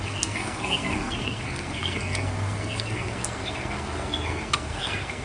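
Small birds chirping outdoors, with short falling chirps several times a second over a steady low hum.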